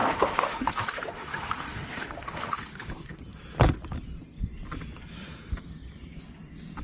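An oar splashing in the water beside an inflatable boat. There is one sharp knock about four seconds in, then only faint splashes and small clicks.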